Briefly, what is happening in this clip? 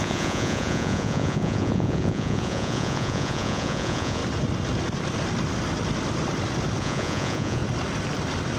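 4x4 driving along a dirt track: steady engine and tyre noise mixed with wind rushing over the microphone.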